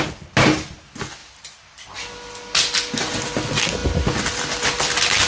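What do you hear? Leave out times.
Sharp metal knocks and clatter as a stainless steel dishwasher is taken apart for scrap.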